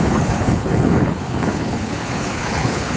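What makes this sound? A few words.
train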